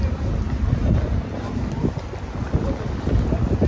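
Wind buffeting the microphone, a low, uneven rumble.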